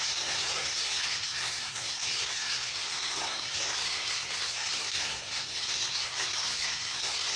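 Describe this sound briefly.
Steady rain: an even hiss of many small drops ticking on a surface.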